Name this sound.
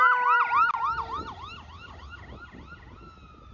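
siren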